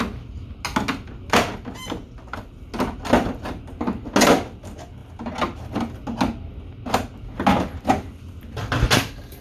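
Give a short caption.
Irregular plastic clicks, taps and knocks: a flathead screwdriver prying at the clips of a laser printer's plastic side cover, and the cover being worked loose by hand.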